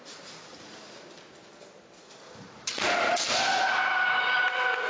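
Kendo exchange: about two and a half seconds in, two sharp cracks of bamboo shinai strikes and a foot stamp. They come with a loud, long, drawn-out kiai shout that is held to the end. Before that there is only faint shuffling and tapping on the wooden floor.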